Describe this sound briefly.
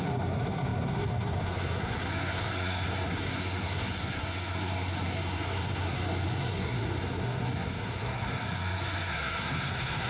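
GM G22CU diesel-electric locomotive approaching and passing, the low drone of its two-stroke diesel engine growing louder.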